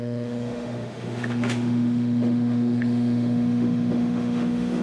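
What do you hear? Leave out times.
Steady electrical hum, a low drone with a few overtones, in a small tiled bathroom, with a few faint clicks.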